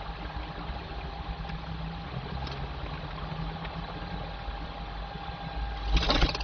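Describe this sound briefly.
Steady low rumble with a constant faint hum.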